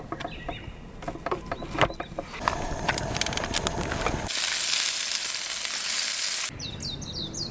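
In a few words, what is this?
frying food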